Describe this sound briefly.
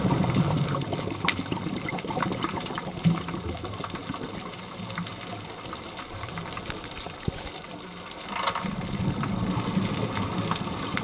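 Scuba regulator breathing underwater.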